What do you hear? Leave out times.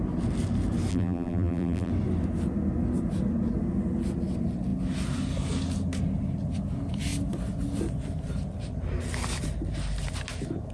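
A steady low rumble, with scattered light clicks and soft scrapes from a Chinese painting brush. The brush is tapped in ceramic paint and ink dishes and stroked across handmade Xuan paper.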